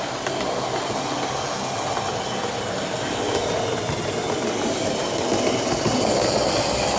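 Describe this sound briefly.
Model train running on the layout's track: a model V200.1 diesel locomotive pulling passenger coaches, with the rattle of wheels on the rails and a steady motor hum.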